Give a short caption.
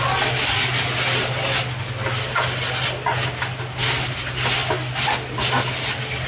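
Plastic wrap crinkling and rustling in irregular bursts as hands roll and press a stuffed chicken breast inside it on a plastic cutting board, with a steady low hum underneath.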